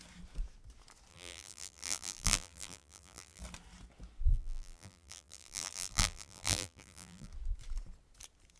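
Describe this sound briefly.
Foil trading-card pack wrappers being torn open and crinkled by hand, in an irregular run of short tearing strokes.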